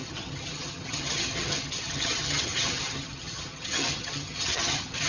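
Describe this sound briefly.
Rustling and crinkling of the paper wrapping on a large rose bouquet as it is lifted and turned.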